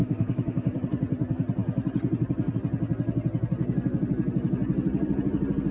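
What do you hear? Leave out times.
Motorcycle engine running steadily while riding along a dirt track, with a rapid even firing beat.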